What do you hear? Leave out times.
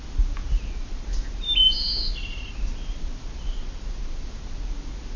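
Birds chirping outdoors.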